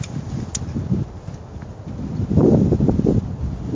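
Wind buffeting the microphone in uneven low gusts, loudest in the second half, with rustling and a few light clicks from climbing gear being handled.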